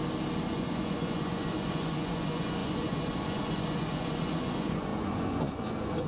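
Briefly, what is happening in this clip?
Circular sawmill running loud and steady.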